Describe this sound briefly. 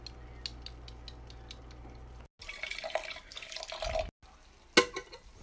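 Kitchen cooking sounds in short cut-together pieces. First a low steady hum with faint crackling from the pan.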